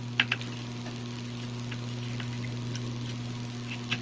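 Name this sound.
soldering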